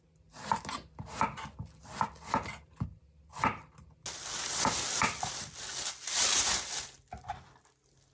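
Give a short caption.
Kitchen knife cutting long eggplants on a wooden cutting board: single sharp knocks of the blade against the board.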